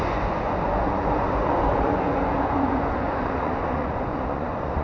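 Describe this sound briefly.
A truck on the road.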